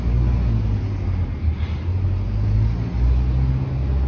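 A low, uneven rumble that swells and dips.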